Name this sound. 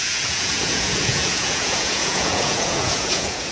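waves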